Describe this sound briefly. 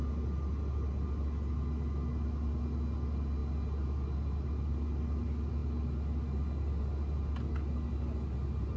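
Cabin noise inside a Bombardier CRJ-900 regional jet on final approach with flaps extended: a steady, loud low rumble of airflow and engines, with a few steady whining tones from the turbofans.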